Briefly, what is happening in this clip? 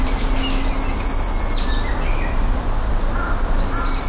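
Small birds singing and calling: varied chirps, a falling trill and repeated high phrases, over a low steady rumble.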